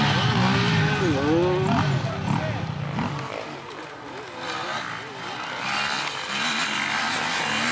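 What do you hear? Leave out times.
Enduro dirt bikes revving hard off-road. The engine pitch repeatedly climbs and drops with throttle and gear changes as they accelerate up a dirt trail.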